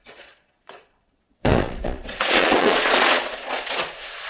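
A sudden thump about one and a half seconds in, then about three seconds of loud rustling and scraping packaging: a bubble-wrapped umbrella being slid out of its cardboard and paper wrapping.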